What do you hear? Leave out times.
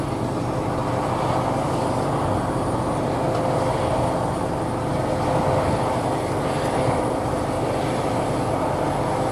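Claas Lexion 670 combine harvester working under load in barley.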